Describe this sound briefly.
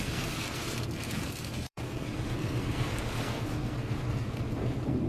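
Heavy rain pelting the car's windshield and roof, heard from inside the cabin, over a steady low drone from the moving vehicle.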